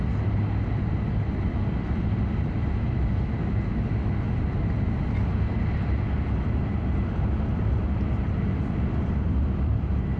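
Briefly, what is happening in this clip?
E5 series Shinkansen running at speed, heard inside the passenger cabin.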